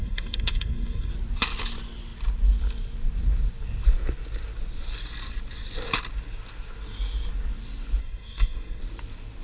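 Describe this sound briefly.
Skis and poles being handled on packed snow: skis set down, ski boots clicking into bindings and poles knocking, heard as sharp scattered clicks over a low steady rumble.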